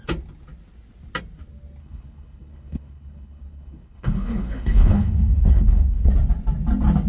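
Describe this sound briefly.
Turbocharged 5.3-litre LS V8 starting: a few clicks.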